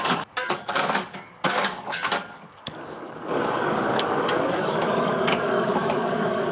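Lumps of charcoal clattering irregularly as they are poured into a charcoal grill. A click about two and a half seconds in, then a handheld gas torch roaring steadily as it lights the coals.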